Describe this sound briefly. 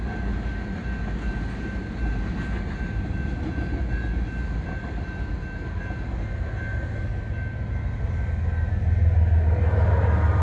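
A BNSF freight train of loaded covered hopper grain cars rolls past with steady wheel-on-rail rolling noise and thin high ringing tones.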